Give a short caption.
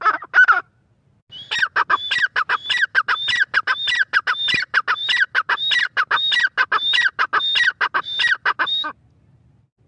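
Grey francolin calling.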